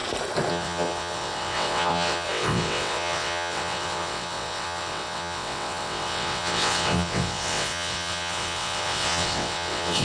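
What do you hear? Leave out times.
Noodles and vegetables stir-fried in a steel wok.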